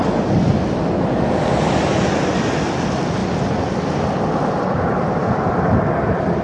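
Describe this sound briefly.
An Antonov An-72's two D-36 turbofans running with a high, steady whine.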